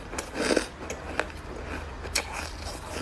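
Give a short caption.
Close-up crunching of pure white shaved ice being bitten and chewed, many small sharp crunches in quick succession.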